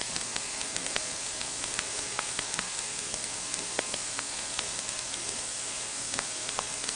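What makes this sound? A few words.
static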